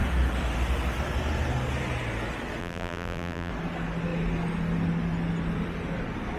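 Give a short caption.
City street traffic.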